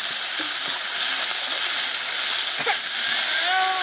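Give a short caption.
Chopped leafy greens sizzling and steaming in a hot iron pan, a steady hiss.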